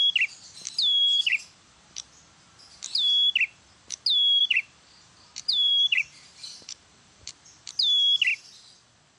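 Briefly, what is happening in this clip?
Ashy tailorbird (prenjak kepala merah) calls played as a bird-lure recording.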